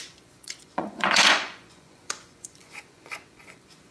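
Craft-desk handling sounds: light clicks and taps of a clear acrylic stamp block and supplies on the work surface, with one louder, short scraping rustle about a second in.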